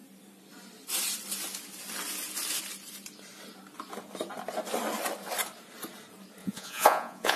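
Cardboard packaging being handled: the box's cardboard insert rustles and scrapes as it is moved and pulled out, with a couple of louder rustles near the end.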